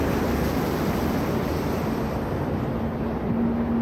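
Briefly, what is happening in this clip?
Tour catamaran under way: a steady engine drone under the loud rush of its churning wake.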